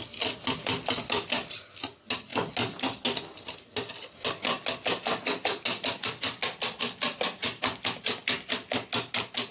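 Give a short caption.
Wire balloon whisk beating an egg, sugar and oil cake batter in a glass bowl.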